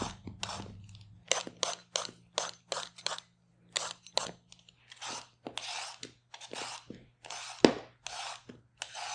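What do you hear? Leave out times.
Hands squishing raw chicken pieces in a sticky honey, soy and spice marinade in a glass bowl: a close, continuous wet squelching.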